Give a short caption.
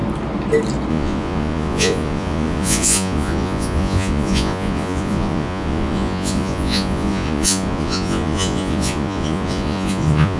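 Close eating sounds.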